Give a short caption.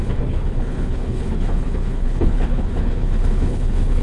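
Onboard running sound of a JR West 201 series electric train's motor car. It begins as wheel-on-rail rumble with joint clicks.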